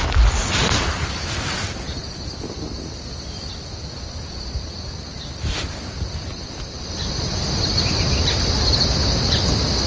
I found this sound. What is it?
Rural Vermont Morning
Taken using Voice Record Pro on an iPhone 11 Pro. Early morning, late summer day in a bucolic Vermont countryside.
ambience, ambient, field, meadow, morning, quiet, recording, soundscape, still